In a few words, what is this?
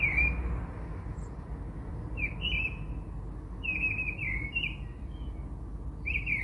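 bird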